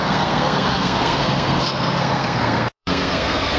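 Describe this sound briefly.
Steady city street noise, with a low traffic rumble and general hubbub.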